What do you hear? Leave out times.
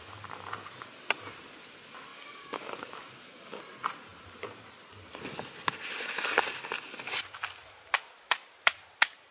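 A large leaf crinkling as it is folded around a red chili.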